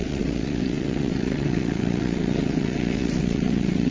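A small combustion engine running steadily at an even speed.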